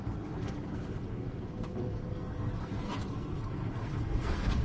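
Sea water lapping and trickling against the hull of a small fishing boat on a calm sea, over a steady low rumble, with a louder surge of noise near the end.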